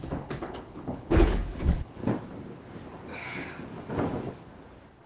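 Bedclothes rustling in several bursts as a person shifts in bed and a duvet is pulled about; the loudest burst, about a second in, comes with a dull thump. The sound cuts off suddenly near the end.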